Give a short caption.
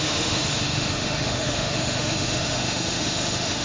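Small 3 HP gasoline engine running steadily, belt-driving a 1963 Quincy 325 two-stage reciprocating air compressor as its cylinders are switched over to load.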